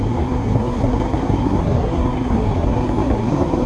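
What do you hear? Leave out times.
Motorcycle engine running while riding along a gravel road, its tone wavering slightly with the throttle under heavy wind noise on the microphone.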